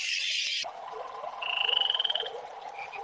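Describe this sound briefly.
Spliced night-time wildlife sounds.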